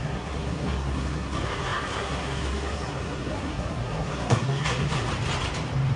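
Town street ambience: a steady low rumble of road traffic, with a few sharp clicks about four and a half seconds in.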